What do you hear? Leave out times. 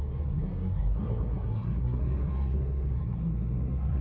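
Diesel engine of a Solaris Urbino 15 city bus, a 9.2-litre DAF unit, running under way as heard inside the passenger cabin.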